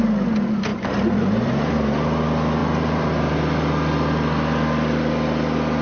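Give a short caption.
Compact tractor and its PTO-driven wood chipper running at a steady speed, a constant low mechanical drone.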